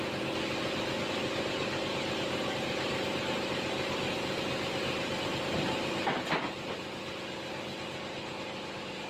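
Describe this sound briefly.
Sawmill bandsaw's drive engine running steadily at an even pitch.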